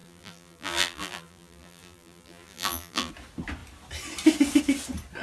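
A pet-door flap clicks and knocks as a dog pushes through it. A louder run of quick low pulses comes about three and a half to four and a half seconds in.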